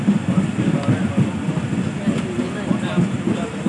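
Steady, loud rumble of a moving passenger train heard from inside the carriage, with faint voices underneath.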